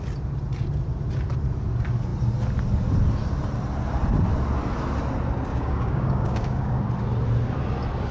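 Steady low rumble of a vehicle engine idling, with small handling clicks and one short, louder thump about four and a half seconds in.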